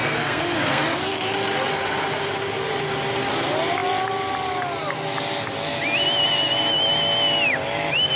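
Drift car engines running hard at high revs, one note rising and falling about four seconds in, over constant tyre noise. From about six seconds in, a high-pitched tyre squeal in long stretches as a rear-wheel-drive BMW E36 spins donuts.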